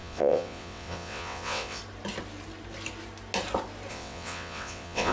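Wooden spatula stirring thick, wet okra soup in a pot, with three sharp knocks of the spatula against the pot, the loudest about half a second in.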